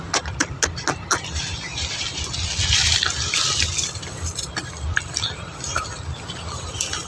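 A quick run of about five sharp snaps of dry plant stalks underfoot, about half a second to a second in, followed by a soft rustle of brushed-aside plants.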